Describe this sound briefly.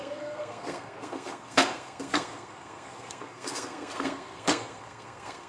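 Spatula stirring and scraping thick rice-flour dough in a stainless steel saucepan, knocking irregularly against the pan. The flour is being worked into boiling water to cook idiyappam dough.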